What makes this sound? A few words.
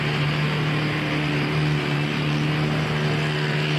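engine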